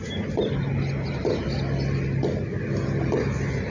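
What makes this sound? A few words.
screen tap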